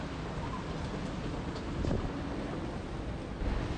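Steady hiss of light rain and drizzle around a walking group of people, with a low bump near the end.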